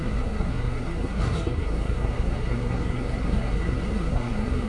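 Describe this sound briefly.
Scania N94 Omnidekka double-decker bus's nine-litre five-cylinder diesel engine running as the bus drives along, heard from inside the passenger saloon.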